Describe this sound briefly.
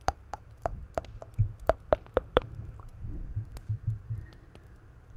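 Wet mouth clicks and lip smacks made right against a cupped microphone, coming in quick irregular runs.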